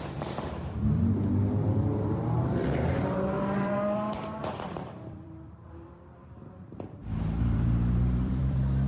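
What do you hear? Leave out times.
Performance car engines revving hard as cars accelerate away.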